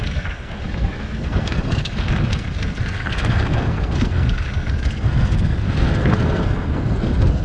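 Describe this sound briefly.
Wind buffeting the microphone of a helmet-mounted camera on a mountain bike riding down a dirt trail, with tyres running over dirt and loose stones and frequent short knocks and rattles from the bike.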